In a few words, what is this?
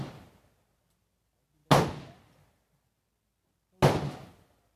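gunfire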